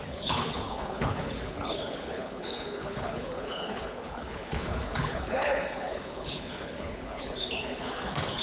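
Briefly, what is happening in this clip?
Indoor volleyball being played: repeated sharp hits of the ball and thuds on the court, with players' voices calling out, all echoing in a large sports hall.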